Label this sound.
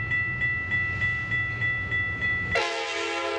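train horn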